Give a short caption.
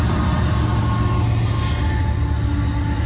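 A freight train passing.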